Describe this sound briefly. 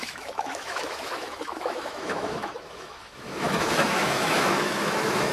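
Water splashing and lapping around a paddled canoe on a lake, with small scattered drips and knocks.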